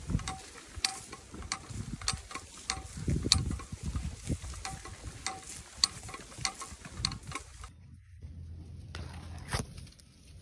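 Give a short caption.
Walking through tall dry grass: many sharp crackles and rustles of stems brushing and snapping.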